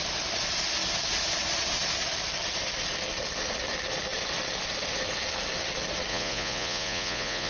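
Steak and potatoes frying, a faint steady sizzle.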